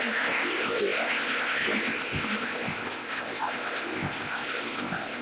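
Steady rushing of floodwater flowing along a flooded lane, churned by people wading through it while pushing an inflatable rescue boat.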